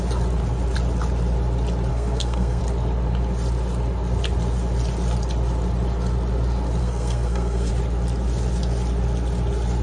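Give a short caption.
Close-up eating sounds: chewing and lip-smacking on chicken adobo wings, heard as soft scattered clicks, over a steady low hum.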